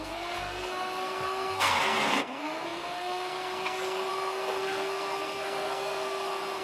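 High-powered countertop blender running on a thick purple acai mix while a tamper pushes it into the blades. The motor pitch drops twice with a loud churning burst as the load hits the blades, each time climbing back up. Near the end it winds down as the blender is switched off.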